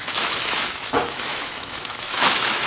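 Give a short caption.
Plastic-wrapped bundles of dry grain sheaves crinkling and rustling as they are grabbed and shifted by hand, with a string of irregular crackles.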